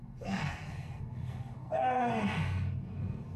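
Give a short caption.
A man's heavy, strained breathing while holding a bodyweight squat to failure.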